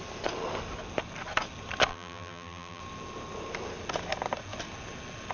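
Handling noise from a hand-held camcorder: two clusters of sharp clicks and knocks, the loudest about one and a half seconds in, over a steady hiss with a faint high tone.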